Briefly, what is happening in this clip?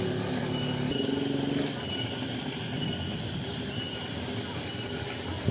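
Cicadas droning steadily, a high-pitched insect buzz in the afternoon countryside.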